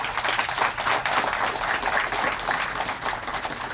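A small audience applauding a guest as he walks up to speak. The clapping is steady and thins out near the end.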